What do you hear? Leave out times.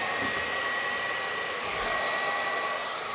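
Hair dryer blowing onto a VCR's freshly cleaned video heads to dry them.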